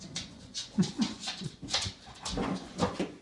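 A bulldog biting and shoving a rubber balloon across a wooden floor: an irregular run of sharp taps, squeaks and claw clicks, with a few short whimpers and grunts from the dog.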